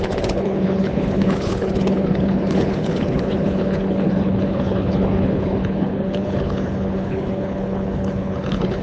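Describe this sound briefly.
A steady, even motor hum with higher overtones over a background of water and wind noise, with scattered faint clicks.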